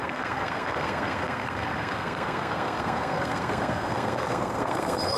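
Minibus approaching on a gravel road: a rumbling noise of engine and tyres on gravel that grows gradually louder.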